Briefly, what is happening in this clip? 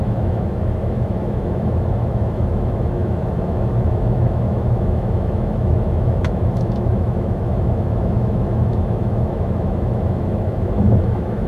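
Volvo EX30 electric car driving, with no engine note: a steady low tyre and road rumble, broken by a few light bumps.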